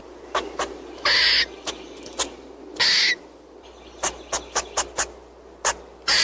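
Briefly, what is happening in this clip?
Eurasian red squirrel: a string of short, raspy bursts and sharp ticks at irregular intervals, about a dozen in all, over a faint steady background hiss.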